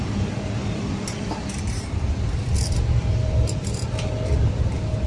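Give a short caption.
Coach interior on the move: a steady low road and engine rumble with a faint hum.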